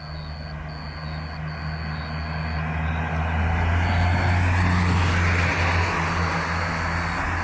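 A motor vehicle's engine and road noise: a steady low hum, with the noise building to a peak about halfway through and easing off again.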